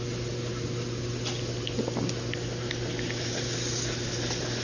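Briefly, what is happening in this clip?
Steady low mechanical hum of a running appliance in the room.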